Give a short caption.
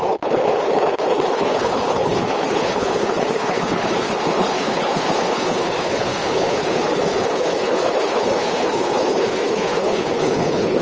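Steady running noise of two trains side by side, with freight wagons rolling past close alongside on the next track.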